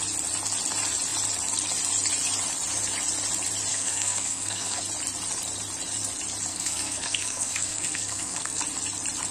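Anchovy fish pieces deep-frying in hot oil in a wok: a steady, even sizzle of bubbling oil.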